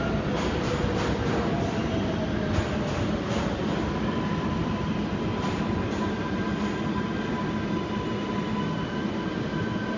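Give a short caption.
An R142A subway train pulls into the station: a rumble that swells as it arrives, a run of sharp clacks from the wheels over rail joints, and a high electric whine that falls in pitch as the train brakes. Steadier whining tones follow as it slows to a stop.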